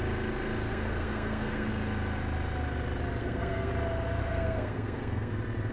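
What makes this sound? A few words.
ATV engine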